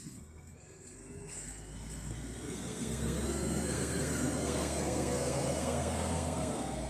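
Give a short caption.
LiAZ 5292.67 city bus with its YaMZ-53624-40 compressed-natural-gas engine pulling away from a stop.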